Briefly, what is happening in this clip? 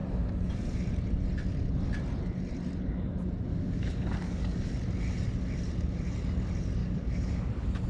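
A steady low motor hum.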